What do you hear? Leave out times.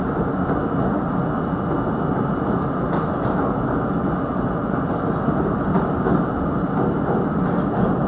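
R32 subway car running steadily on the bridge tracks, heard from inside through its open front railfan window: a continuous rumble of wheels on rail.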